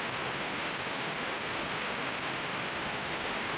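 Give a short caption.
Concrete cutting saw's King Eagle small petrol engine running close up, a loud, steady, even hiss-like noise that does not change.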